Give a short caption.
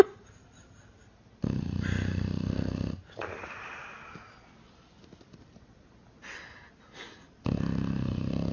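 English bulldog snoring in its sleep.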